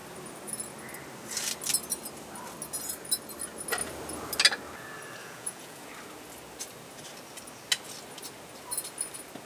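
Glass bangles jingling and light clinks of clay pots and utensils as a cook works over a curry pot, a scatter of small sharp clicks with one louder click about four seconds in, over a steady background hiss.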